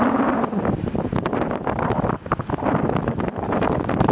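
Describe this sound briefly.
Wind buffeting a phone's microphone inside a moving car, over road noise.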